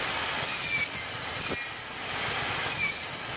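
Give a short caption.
Table saw running and making repeated crosscuts through wooden strips, chopping them into short wedge-shaped segments.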